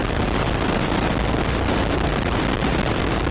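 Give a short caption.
Go-kart engine running at racing speed, heard from onboard the kart: loud and steady, a dense, noisy sound with no clear pitch.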